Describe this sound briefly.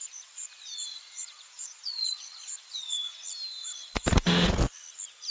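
Birds calling.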